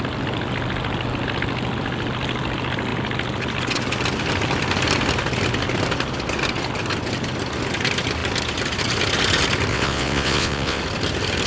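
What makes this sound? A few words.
aircraft engine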